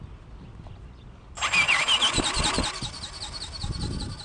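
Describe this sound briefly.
RC model plane's motor and propeller.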